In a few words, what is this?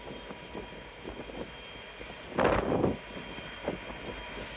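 diesel locomotive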